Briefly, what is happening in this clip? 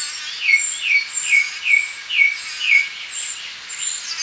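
Songbirds chirping and trilling throughout, many short high notes overlapping.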